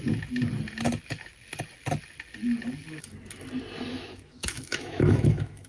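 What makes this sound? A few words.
milk frother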